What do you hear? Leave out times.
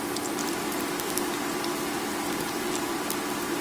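Chickpea burger patties shallow-frying in grape seed oil in a nonstick pan.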